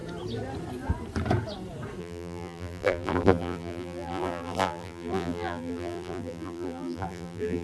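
Stainless steel compartment food trays clinking and clattering as they are washed and stacked, several sharp metallic knocks, the loudest about three to five seconds in, over quiet background chatter.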